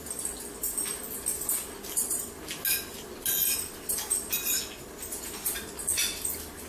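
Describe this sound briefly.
Close-up eating sounds: chewing and lip-smacking of bacon, eggs and toast as a string of irregular wet clicks, with now and then a fork against a plate, over a steady low hum.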